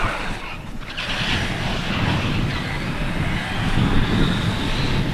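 Radio-controlled car's electric motor whining as the car drives, over a low steady rumble; the sound drops briefly about half a second in.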